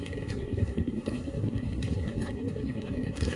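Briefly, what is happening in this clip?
Boat engine running steadily with a low, even hum.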